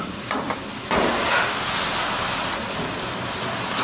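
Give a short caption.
Sliced onions and vegetables sizzling in a hot wok while a metal ladle stirs and scrapes them around the pan, with frequent clicks and knocks of the ladle against the pan over the steady sizzle.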